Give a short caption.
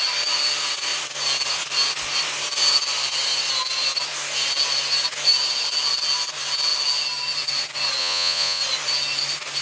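Angle grinder with an abrasive disc grinding out an old, incompletely penetrated weld seam on an aluminum tank, running steadily against the metal.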